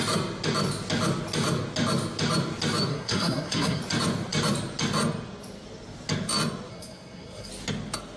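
Rotary microtome's metal mechanism being worked by hand: a fast, even run of scraping clicks, about three or four a second, that stops about five seconds in. A few single clicks follow.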